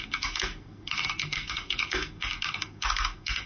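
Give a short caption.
Typing on an EVGA Z15 mechanical keyboard fitted with Kailh Speed Silver linear switches.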